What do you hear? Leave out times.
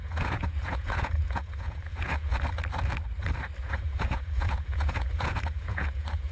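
Wind buffeting an action camera's microphone on a sailing windboard, a steady low rumble, with the board slapping and hissing over choppy water in quick, irregular splashes.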